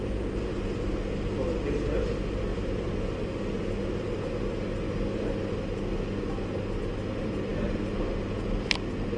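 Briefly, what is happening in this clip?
Steady low mechanical hum and rumble of room noise.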